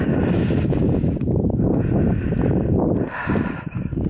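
Wind buffeting the camera microphone: a loud low rumble that swells and dips in gusts.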